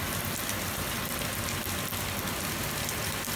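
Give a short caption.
Kimchi pancake batter frying in a generous layer of salad oil in a frying pan over medium heat.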